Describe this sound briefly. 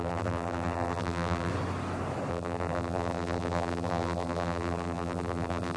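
Ocean waves washing in and out.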